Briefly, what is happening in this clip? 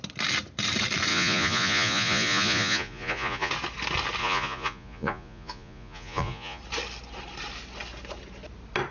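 Kitchen handling sounds of coffee-making: clicks and knocks as a wooden Caferia hand coffee grinder is handled and coffee beans are scooped from a glass jar.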